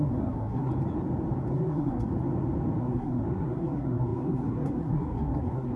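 Steady cabin noise of a jet airliner in flight: a deep, even rumble of engines and airflow with a faint steady hum in it.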